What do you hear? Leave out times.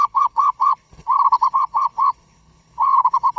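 Zebra dove cooing.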